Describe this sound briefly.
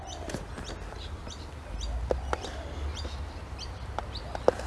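Birds calling outdoors: short high chirps repeat throughout.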